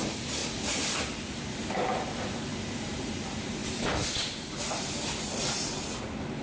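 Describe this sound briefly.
PET bottle blow moulding machine blowing and venting compressed air: repeated sharp hisses of air.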